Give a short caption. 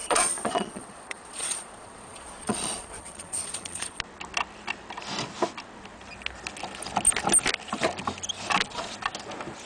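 Sharp metallic clicks and knocks from handling the fittings of a portable Columbia gramophone.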